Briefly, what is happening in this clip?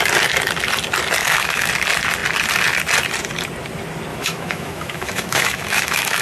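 Clear plastic packaging crinkling, with scattered sharp clicks of small plastic and metal Beyblade parts being fitted together and set on a tabletop.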